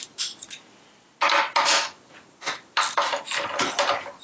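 Metal hand tools clinking as a socket is fitted and a ratchet wrench works on the engine mount nuts, with irregular short metallic clicks and clinks that come thicker in the second half.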